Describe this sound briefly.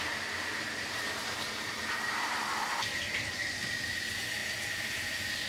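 Handheld shower spraying water over a dog's soapy coat in a bathtub.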